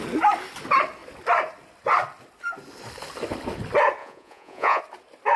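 A dog barking: a steady string of about ten short barks, roughly two a second.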